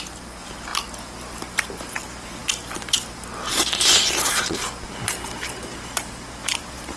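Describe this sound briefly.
A person eating close to a microphone.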